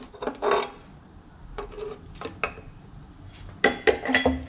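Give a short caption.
A metal pry bar clinking and scraping against the timing chain cover of a 4.6-litre V8 as the cover is worked loose from its RTV sealant. The clicks and clinks come irregularly, in two busier spells.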